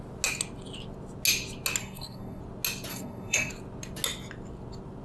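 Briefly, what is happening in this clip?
A small ceramic dish and spoon clink and tap against a stainless steel food processor bowl as tahini is scraped in.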